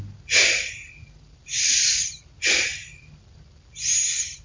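A person breathing heavily close to the microphone: about five breaths roughly a second apart, short sharp ones alternating with longer ones.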